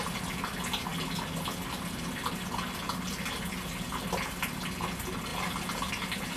中城里, Yuli Township - In Hostel
In Hostel, The sound of water
Hualien County, Taiwan